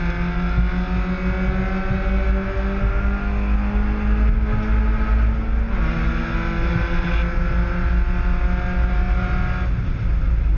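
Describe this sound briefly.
Spec Miata race car's four-cylinder engine heard from inside the cockpit at racing speed.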